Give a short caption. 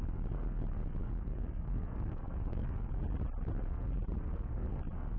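Loud, steady road rumble of a car driving on a wet road, heaviest in the deep low end.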